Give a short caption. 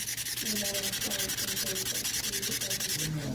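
2000-grit sandpaper rubbed in quick, even back-and-forth strokes over a G10 knife handle scale, smoothing its surface.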